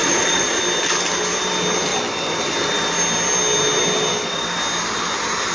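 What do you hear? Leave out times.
Dyson V8 cordless stick vacuum running on carpet with its motorised brush-bar carpet head: a steady motor whine over the noise of the brush and suction.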